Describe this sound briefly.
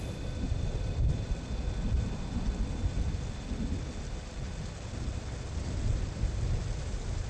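A deep, uneven rumble, like distant thunder.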